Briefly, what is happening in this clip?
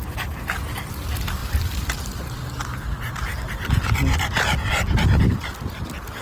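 French bulldogs panting.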